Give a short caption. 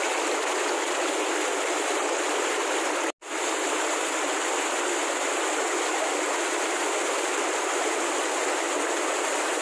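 A shallow, rocky mountain creek running over stones in a steady rush of water.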